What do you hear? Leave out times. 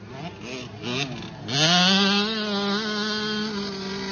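Dirt bike engine revving. It wavers at lower revs.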